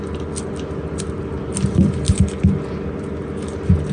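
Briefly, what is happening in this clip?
Scattered small clicks, taps and scrapes of hand tools and parts being handled during repair work on a smartphone, over a steady low hum.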